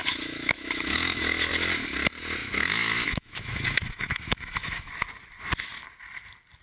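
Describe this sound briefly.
Quad bike (ATV) engine running off-road, rising and falling in revs, with the machine rattling over rough ground.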